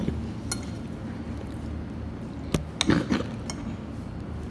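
A metal fork clinking and scraping against a plate a few times as a piece of cake is cut and picked at.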